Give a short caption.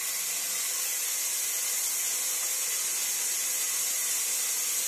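Sawmill band saw running and ripping a long, thin wooden plank: a loud, steady, hissing cut with a thin steady whine. The sound shifts slightly in level a couple of times as the plank is fed through.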